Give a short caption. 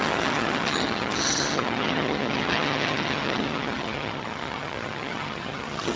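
Steady surf and wind on a beach, a continuous even hiss of waves washing ashore.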